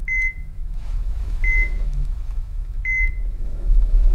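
Hospital patient monitor beeping: short, high, evenly spaced beeps about a second and a half apart, four of them, over a faint low hum.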